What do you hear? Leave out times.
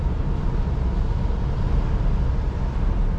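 Steady low drone inside a Volvo lorry's cab at motorway speed: diesel engine and tyres running on a wet road.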